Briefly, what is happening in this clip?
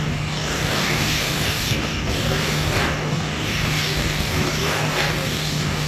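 Steady machine noise of an automated piadina stacking line: delta pick-and-place robots and conveyor belts running, heard as a strong hiss with a steady low hum underneath.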